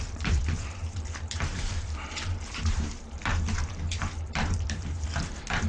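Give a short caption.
Jjajangmyeon noodles being mixed into their black bean sauce with chopsticks: wet squelching and slapping of sauce-coated noodles.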